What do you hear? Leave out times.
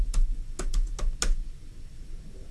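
Typing on a computer keyboard, entering a short command.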